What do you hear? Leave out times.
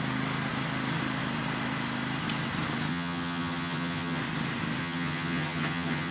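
Steady drone of a distant engine, with short high chirps scattered over it and a few sharp clicks.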